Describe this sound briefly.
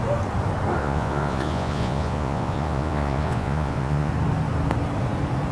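Steady low outdoor rumble, like distant traffic or wind.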